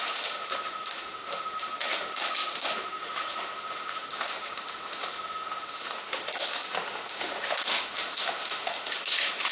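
Hands handling a black-taped cardboard shoe box: scattered clicks, taps and rustles of fingers and cardboard, busiest in the last three seconds. A faint steady high tone runs underneath.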